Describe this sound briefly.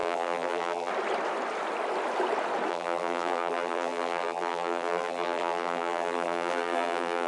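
Flowing stream water rushing steadily.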